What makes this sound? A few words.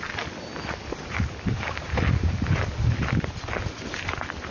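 footsteps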